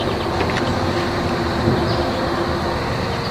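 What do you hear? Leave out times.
Steady insect buzzing of an open field.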